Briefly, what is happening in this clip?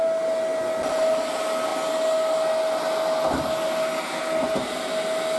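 Canister vacuum cleaner running steadily: a constant motor whine over rushing air, with a few light knocks along the way.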